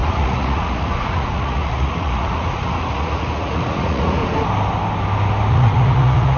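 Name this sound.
truck engine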